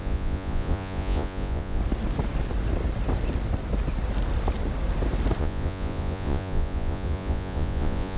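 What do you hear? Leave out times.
Wind buffeting the microphone of a car-mounted GoPro while driving, over a steady low road rumble, with scattered small ticks and knocks.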